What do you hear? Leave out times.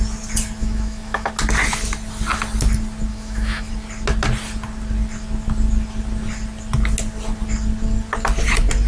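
Scattered clicks of a computer keyboard and mouse, a few at a time with pauses between, over a faint steady electrical hum.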